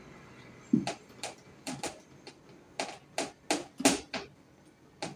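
About a dozen quick, faint brushing strokes against a whiteboard as the board is wiped by hand. They start about a second in, come two or three a second, and pause briefly before a last stroke near the end.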